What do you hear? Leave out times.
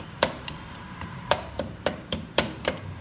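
Plastic muddler pressed down again and again into a glass tumbler, knocking and clicking against the glass as it crushes mint leaves and lime slices.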